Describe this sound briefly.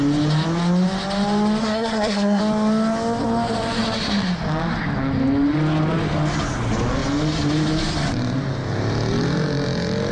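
A drift car's engine revving hard and unevenly.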